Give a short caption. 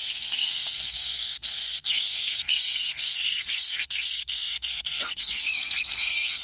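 Kingfisher nestlings begging in the burrow.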